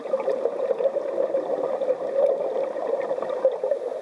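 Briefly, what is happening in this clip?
Air bubbles from a scuba diver's exhaled breath gurgling underwater, heard through the camera housing.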